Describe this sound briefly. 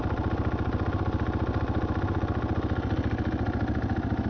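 KTM 500 single-cylinder four-stroke dirt bike engine idling in gear with a steady, even pulse, driving the chain and rear wheel with the bike up on a stand. The idle is set low, which makes the chain hitch.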